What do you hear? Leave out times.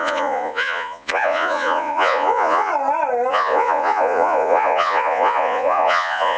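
Two dogs howling together in long, wavering, overlapping howls that rise and fall in pitch.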